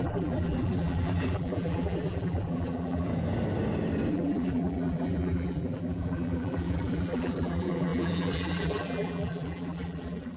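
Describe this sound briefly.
Double-stack intermodal freight train rolling past close by, the steel wheels of its loaded well cars rumbling and clacking over the rail joints.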